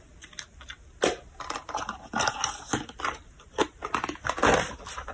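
Hands handling makeup packaging and fabric: irregular crinkling and rustling with scattered clicks, the sharpest a little over a second in.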